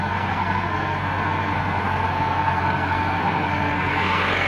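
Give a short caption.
HMT 5911 tractor's diesel engine running steadily under load while pulling field implements.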